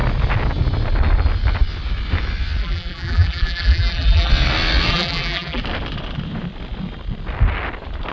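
Dirt bike converted to a 2Moto snow bike, its engine running as it rides past through snow, loudest about four and a half seconds in and fading after. Wind rumbles on the microphone.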